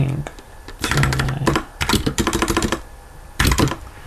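Computer keyboard typing: three quick bursts of keystrokes as a command is entered.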